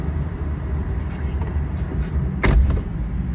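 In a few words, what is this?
car door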